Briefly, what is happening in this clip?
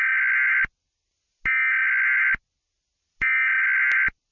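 Emergency Alert System tones.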